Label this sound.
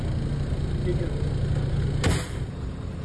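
bus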